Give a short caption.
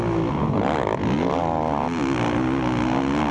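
Sport quad (ATV) engine revving hard and backing off again and again as it is raced round a dirt track, its pitch climbing and falling with each straight and corner. Heard from the rider's seat, so the engine is close and loud.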